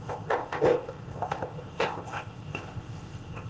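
Plastic clicks and knocks as a small food processor's lid and bowl are taken off its base. There are a few sharp clicks, the loudest about a second in.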